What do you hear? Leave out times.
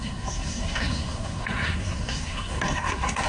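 Light metallic clicking from a motorcycle's small four-stroke engine being turned over by hand with a 14 mm wrench on the magneto nut.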